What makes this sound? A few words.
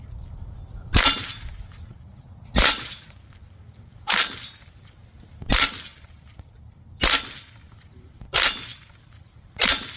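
air pistol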